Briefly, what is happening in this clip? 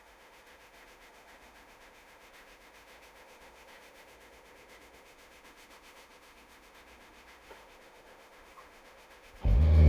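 Hand sanding an AEBL steel knife blade clamped in a vise: faint, steady rubbing of sandpaper over the steel.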